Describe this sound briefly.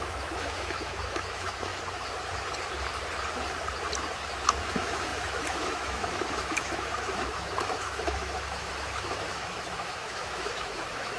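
Stream water flowing and trickling steadily, with a few isolated sharp clicks.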